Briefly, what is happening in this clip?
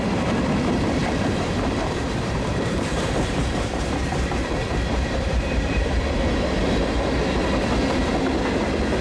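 Freight cars of a fast-moving Union Pacific manifest train rolling past, a steady noise of steel wheels running on the rails that carries on without a break.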